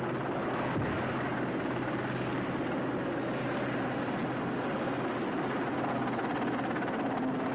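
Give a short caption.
Military helicopters hovering close by: a steady, continuous rotor and engine noise with a constant low hum.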